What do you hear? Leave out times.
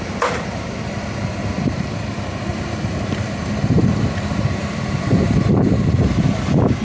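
Power soft top of a Volkswagen Beetle Cabriolet opening and folding down.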